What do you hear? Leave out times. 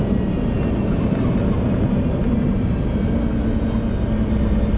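Boeing 737-200's Pratt & Whitney JT8D jet engine in reverse thrust on landing rollout, heard from the cabin: a loud rumble with a high whine falling in pitch as the engine spools down.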